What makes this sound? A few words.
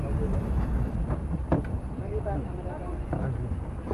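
bus, aircraft cabin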